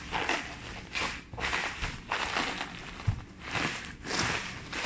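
Plastic bubble wrap crinkling and rustling in a run of irregular bursts as it is handled and pulled off a foam packing block.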